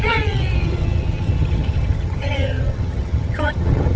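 Tabby cat meowing three times: a long drawn-out meow that falls in pitch, a shorter one about two and a half seconds in, and a brief one near the end.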